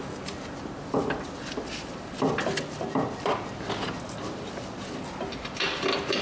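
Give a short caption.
Irregular metallic clinks, knocks and scraping as the rear lower engine mount of a Chevrolet Cruze is wiggled by hand and pulled free of its subframe bracket. The clatter comes in several short clusters.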